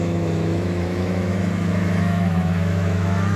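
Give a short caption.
Engines of a Jeep and a side-by-side UTV running in thick mud, revving up and down over and over.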